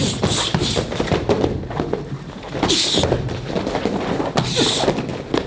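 A series of irregular dull thuds and slaps of strikes landing on a padded kick shield and hand-held strike pads.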